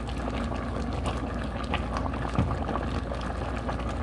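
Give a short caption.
Diced papaya simmering in caramel sugar syrup in an aluminium pot, bubbling steadily as a wooden spoon stirs through it, with water just added to the syrup.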